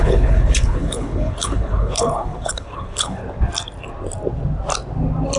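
Close-up chewing and mouth sounds of someone eating grilled meat by hand, with short, wet, sharp clicks about twice a second.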